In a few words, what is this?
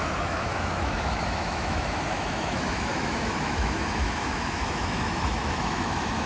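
ambient noise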